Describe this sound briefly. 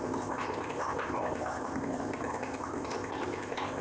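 Breath blown through a drinking straw into a plastic cup of tap water with pH indicator drops, a steady rapid crackle of bubbling. The blowing is turning the water acidic.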